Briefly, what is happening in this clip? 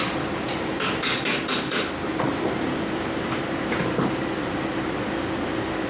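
A steady mechanical hum with a few steady tones in it, broken by sharp clinks of utensils against a ceramic ramen bowl.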